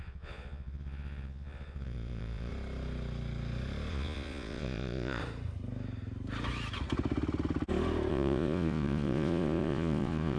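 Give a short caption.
Dirt bike engine running as the bike is ridden along singletrack, its pitch rising and falling with the throttle.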